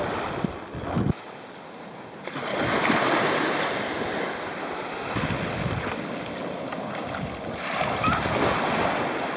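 Small waves washing up a sandy beach, with wind gusting on the microphone.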